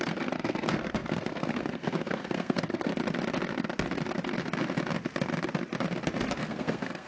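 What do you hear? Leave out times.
Daytime fireworks display.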